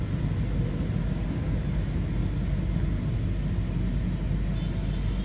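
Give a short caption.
Steady low rumbling background noise with no clear events in it.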